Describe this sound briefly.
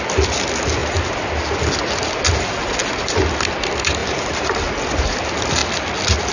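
Hands pulling apart a tough garlic bulb.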